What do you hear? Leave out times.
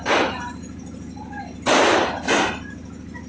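JBR-brand 120-shot multicolour fireworks cake firing.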